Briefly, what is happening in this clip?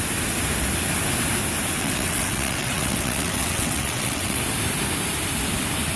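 Sol Duc Falls in heavy flow: water plunging into a narrow rock gorge, making a deep, steady, unbroken rush.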